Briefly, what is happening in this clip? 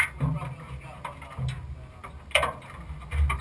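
Scattered clicks and knocks around the cockpit of a parked off-road race vehicle, over a low steady rumble.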